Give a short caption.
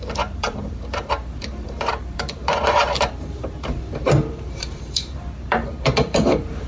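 Irregular light clicks and taps from a coil binding machine and its parts being handled during unboxing.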